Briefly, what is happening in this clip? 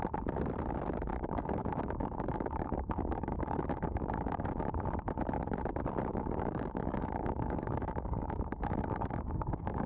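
Steady wind noise on an action camera's microphone, with the rumble of mountain-bike tyres rolling fast over a gravel road.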